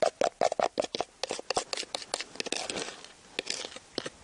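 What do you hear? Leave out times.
Metal spoon scraping and knocking inside a plastic mixing bowl as the last of a cake batter is scraped out into a pan.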